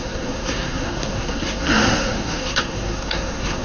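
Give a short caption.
Scattered sharp clicks of a computer mouse and keyboard at irregular intervals, over a faint steady hum.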